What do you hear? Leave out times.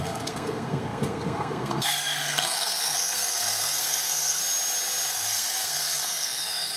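Maktec angle grinder with a rubber backing pad working the steel head of a hammer.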